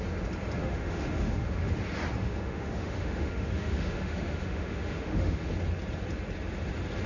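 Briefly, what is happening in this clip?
Road and engine noise of a moving car heard from inside the cabin.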